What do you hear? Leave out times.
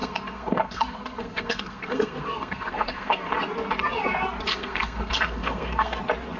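Close-up eating sounds of a person chewing and biting soft steamed stuffed buns (baozi): a dense, irregular run of wet mouth clicks and smacks.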